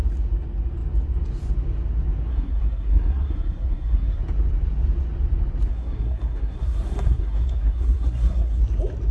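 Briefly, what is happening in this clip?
Off-road vehicle's engine and drivetrain running with a steady low rumble, heard from inside the cab while driving a rough dirt trail.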